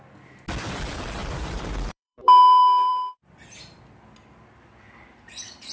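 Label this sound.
beep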